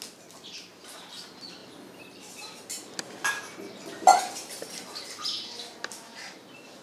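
Scattered light clicks and small knocks with faint bird-like chirps, and one sharper knock about four seconds in.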